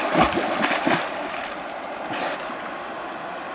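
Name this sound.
swimming splash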